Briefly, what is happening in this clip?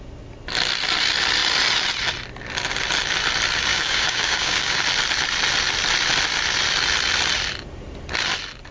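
Electric drill motor running in bursts with nothing in the chuck.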